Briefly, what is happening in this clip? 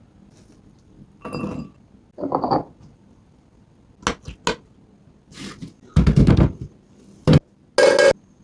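Food-prep sounds in short separate bursts with silent gaps.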